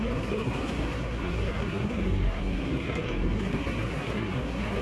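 Garbage truck running steadily close by: a loud, continuous low rumble.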